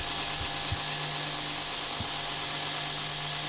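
Belt grinder running with nothing on the belt: a steady hiss over a low, even motor hum, with a few light knocks about half a second in and past the middle as the knife blank is handled at the work rest.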